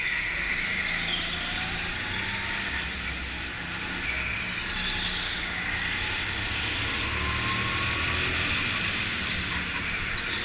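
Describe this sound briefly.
Go-kart running at speed, heard from onboard: a continuous motor and rolling rumble whose pitch rises and falls through the corners, with a few sharp knocks.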